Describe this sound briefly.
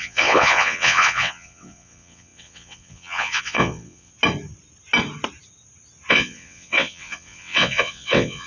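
Wet, packed mud being scraped and gouged out of a crawler track's undercarriage with a metal rod, a sloppy squelching scrape.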